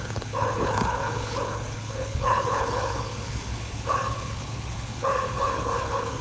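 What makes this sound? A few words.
dog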